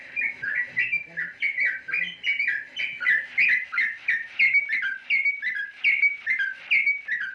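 Recorded birdsong played loud through a simple homemade amplifier and a bare TV-type loudspeaker: a rapid run of short chirping notes, each falling in pitch, about three a second. It sounds loud and clear ("lantang").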